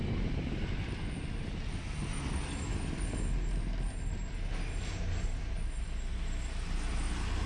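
Truck engine running steadily while driving, a low drone heard from inside the cab, mixed with road and tyre noise.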